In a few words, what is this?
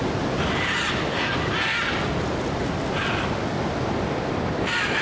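macaw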